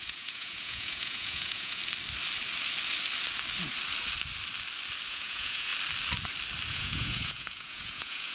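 Chicken-and-leek yakitori skewers sizzling on a hot ribbed grill pan: a steady frying hiss, louder from about two and a half seconds in until near the end.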